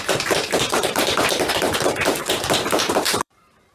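Applause: several people clapping, dense and quick, that stops abruptly about three and a half seconds in.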